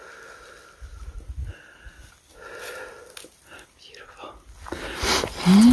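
A hiker's heavy breathing while climbing uphill: several faint, short breaths. From about five seconds in comes a louder rustle of movement, and her voice starts near the end.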